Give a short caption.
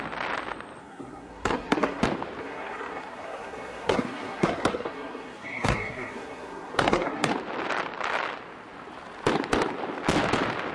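Aerial firework shells bursting overhead in irregular volleys of sharp bangs, with a couple of lulls between the heavier volleys.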